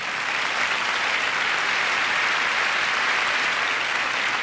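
Audience applauding steadily: a dense wash of clapping that swells slightly mid-way and eases off a little near the end.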